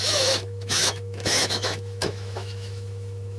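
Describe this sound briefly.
MDF pieces being handled, slid and set down on a wooden tabletop.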